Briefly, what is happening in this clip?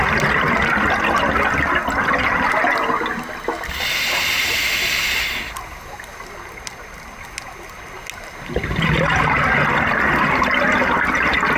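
Scuba diver breathing through a regulator, slow and even.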